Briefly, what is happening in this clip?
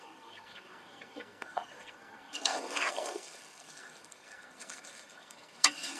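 Chickens clucking in the background.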